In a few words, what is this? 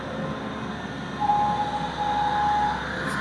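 travel lift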